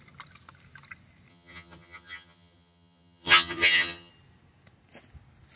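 A stick stirring a thin liquid in a plastic tub, with faint scraping clicks, then about three and a half seconds in a brief loud clattering clink with a short ring.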